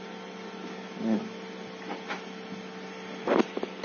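Small 12 V DC cooling fans running with a steady, even hum while the freshly powered board boots.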